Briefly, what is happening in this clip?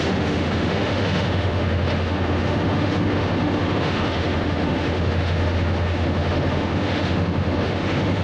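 Freight train's covered and coal hopper cars rolling past, a steady rumble of steel wheels on rail over a constant low drone.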